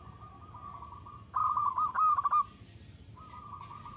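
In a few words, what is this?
zebra dove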